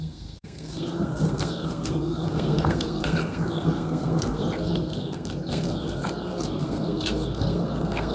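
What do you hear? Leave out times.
Food being stirred and mixed in a bowl with a utensil: a continuous mixing noise with frequent irregular clinks against the bowl.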